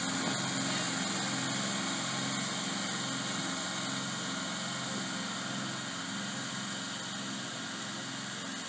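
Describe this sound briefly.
Ransomes Spider radio-controlled slope mower's petrol engine running steadily as it mows, with a regular pulsing beat, growing louder as it comes closer.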